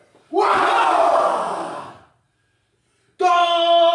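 Haka performed by a group of young men: about half a second in they shout together in one loud, rough cry that fades over nearly two seconds. Near the end a single voice starts a long, held chanting call.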